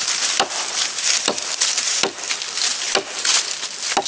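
Swamp Rat Chopweiler chopper knife chopping into a log: four sharp chops a little under a second apart, the blade biting notches into the wood.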